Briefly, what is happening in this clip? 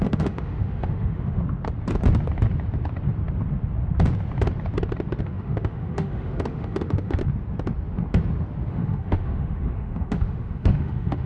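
Fireworks going off.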